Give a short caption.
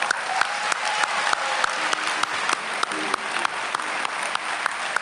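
Audience applauding.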